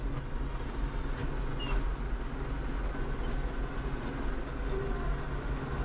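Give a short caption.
New Holland TD75 tractor's diesel engine running steadily under way, heard from inside the cab.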